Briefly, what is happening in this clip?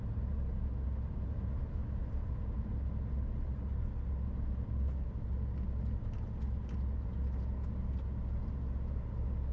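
Scania R440 truck's inline-six diesel engine running steadily under way, a constant low rumble with no gear changes or pauses.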